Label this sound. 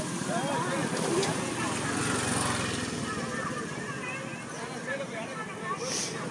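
motorcycle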